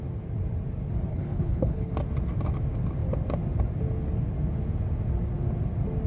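Steady low rumble, with a few light clicks and taps between one and a half and three and a half seconds in as a screwdriver and the plastic glovebox trim are handled.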